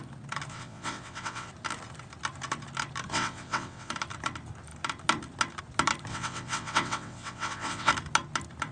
Waters Edge - Melting Snow in Downspout
This is the sound of the snow melting from the roof and coming down the the downspout on a warm March day.
Washington County, Minnesota, United States